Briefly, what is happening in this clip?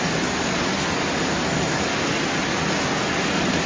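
Corn puff snack production line running: steady, loud machine noise of the extruder and its motors and fans, with a low steady hum underneath.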